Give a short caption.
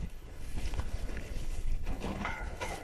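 Irregular chopping strikes and clinks of a steel dodos chisel on a pole cutting into oil palm frond stalks.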